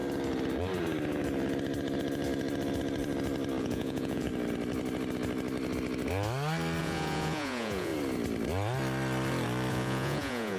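Chainsaw running at a steady speed, then speeding up sharply twice, each time held about a second before dropping back.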